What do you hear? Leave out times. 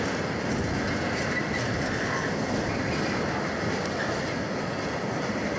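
A train of loaded bogie oil tank wagons rolls slowly past, its wheels rumbling and clattering steadily over the track.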